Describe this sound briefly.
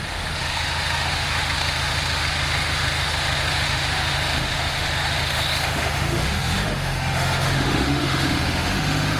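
Komatsu D20A bulldozer's diesel engine running steadily at close range.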